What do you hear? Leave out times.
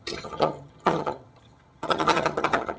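A hand ratchet wrench being worked in several short bursts of rapid clicking.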